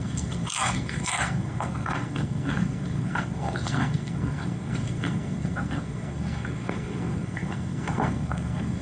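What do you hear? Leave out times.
A bite of crispy fried samosa pastry.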